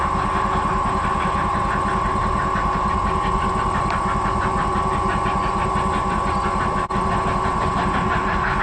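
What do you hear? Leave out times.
Strasburg Rail Road No. 90, a 2-10-0 steam locomotive, working a passenger train: a fast, even beat of exhaust chuffs.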